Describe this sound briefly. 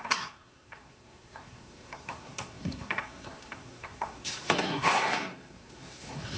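Metal clinks, clacks and knocks as the steel vise and quick-release clamp of an Evolution 15-inch metal-cutting chop saw are worked by hand.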